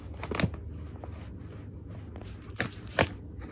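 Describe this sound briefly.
Homemade paper packages being handled and torn open by hand: irregular crinkling, rustling and sharp paper snaps, with quieter pauses in between.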